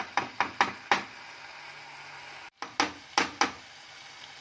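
Spatula knocking against the side of a nonstick pot while stirring thick masala paste as it fries: about five quick knocks in the first second, then three more about three seconds in, over a low steady hiss.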